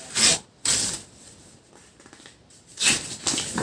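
Paper instruction leaflets rustling and crinkling as they are unfolded and handled, in three short bursts: about half a second in, at about one second, and again around three seconds in.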